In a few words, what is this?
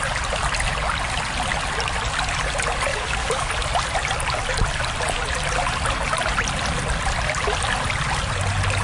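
stream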